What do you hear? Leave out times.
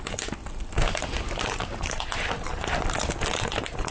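Plastic snack packets crinkling and rustling as they are handled and torn open, a dense run of small crackles.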